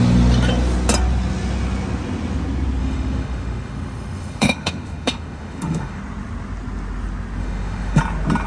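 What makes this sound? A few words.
car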